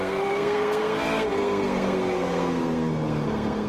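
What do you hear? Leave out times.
Stock car engine heard close up from inside the cockpit at full race pace, its pitch climbing steadily along each straight and falling back as the driver lifts for the turns.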